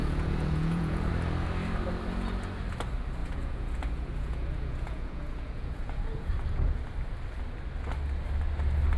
Gangshan Rd., Taipei City - soundwalk
walking on the Road, Traffic Sound, Fireworks and firecrackers
Please turn up the volume
Binaural recordings, Zoom H4n+ Soundman OKM II